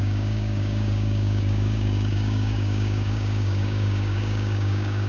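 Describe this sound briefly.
Kawasaki Ninja ZX-25R's 250 cc inline-four engine idling steadily through an aftermarket full exhaust system.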